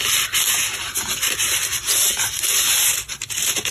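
Paper and card stock rustling and scraping as a large card is slid into a paper pocket and the folio is handled, with a few light clicks.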